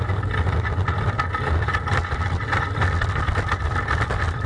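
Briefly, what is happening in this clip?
Onboard sound of an open-wheel dirt-track race car's engine running at low speed, a steady drone.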